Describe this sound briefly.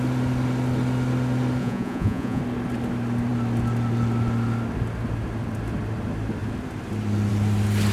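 1967 Triumph Vitesse 2-litre straight-six engine in an open roadster running at a steady cruise.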